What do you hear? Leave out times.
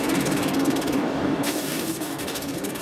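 Laser engraving machine running while it marks denim: a steady hum over an airy rushing noise.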